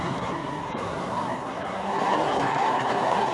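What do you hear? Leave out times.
Freightliner Class 66 diesel locomotive.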